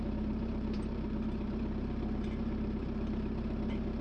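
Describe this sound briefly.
Kubota tractor's diesel engine idling steadily. A few sharp clicks and knocks come from hitch and driveline parts being handled.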